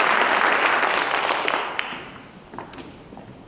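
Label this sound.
applause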